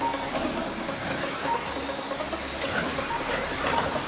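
1:10 scale electric RC touring cars racing on an indoor carpet track: high-pitched motor whines rising and falling as the cars accelerate and brake, over a steady echoing hall noise. Short beeps sound now and then.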